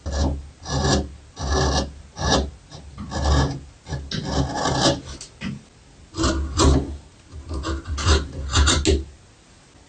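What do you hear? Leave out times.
Small hand carving gouge pushed through wood: a run of short scraping cuts in irregular bursts.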